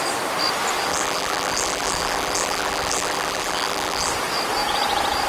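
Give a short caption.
Spring hillside ambience: insects keep up a steady high-pitched trill, while birds give many short, scattered high chirps and a few brief whistled notes over a soft breeze.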